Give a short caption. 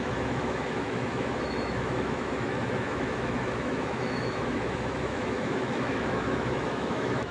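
Steady, loud machinery noise from power plant equipment running.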